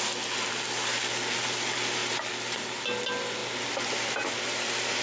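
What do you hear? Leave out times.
Pork chunks frying in oil with onion and garlic in an enamelled Dutch oven: a steady sizzle, with scattered clicks and scrapes as the meat is stirred.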